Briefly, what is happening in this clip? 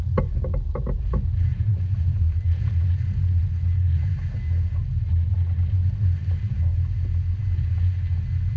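Steady low rumble aboard a small outboard-powered boat on the water.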